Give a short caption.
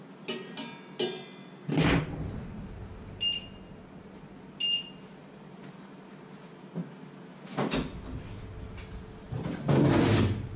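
Touch controls of a glass-top electric hob beeping, six short single beeps.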